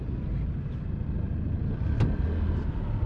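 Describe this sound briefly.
Boat's outboard motor running steadily with a low rumble, mixed with wind buffeting the microphone, and a few sharp clicks.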